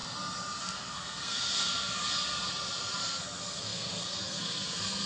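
Pratt & Whitney PW1100G geared turbofan engines of an Airbus A320neo running at taxi power while the jet rolls along the runway: a steady whine over a rushing hiss that grows a little louder about a second in.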